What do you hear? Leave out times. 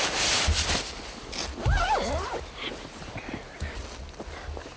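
Rustling of clothing and gear being handled.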